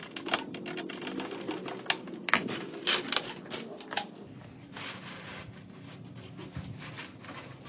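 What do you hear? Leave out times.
Irregular clicks, taps and scrapes of a hand screwdriver driving screws to fix a metal concealed hinge onto a wooden cabinet door frame, with the door and hardware being handled.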